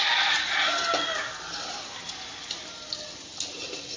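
A rooster crowing once, a single long call of about two seconds that is loudest at its start and trails off. A few light clicks of tongs against the pot follow.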